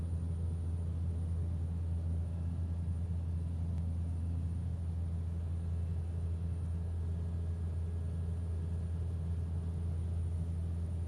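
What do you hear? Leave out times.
Steady, loud low drone of a Cessna Grand Caravan EX's PT6A turboprop engine and propeller in flight, heard inside the cockpit.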